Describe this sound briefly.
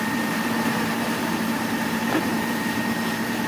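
A sailboat's inboard diesel engine running at a steady speed, a constant hum that does not change, over a steady rush of water and wind.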